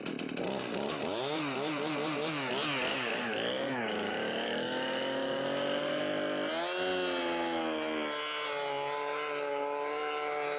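Stihl MS271 Farmboss, a 50cc two-stroke chainsaw, revved in several quick rises and falls, then held at full throttle ripping lengthwise into a log (noodling), its pitch sagging under load about six and a half seconds in. The owner finds this saw underpowered and says it bogs down in rip cuts.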